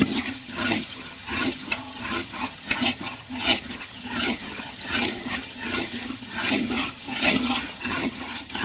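Food sizzling as it is stir-fried in a pan, with a spatula scraping through it about twice a second.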